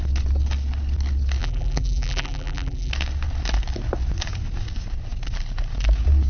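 Soft white gym chalk blocks and powder squeezed and crumbled in bare hands: a run of soft, crisp crunches and crackles, over a steady low hum.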